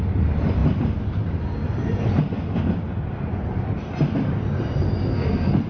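Double-stack container train's well cars rolling past: a steady rumble of steel wheels on rail with clacks as the wheels cross rail joints, and a thin high wheel squeal near the end.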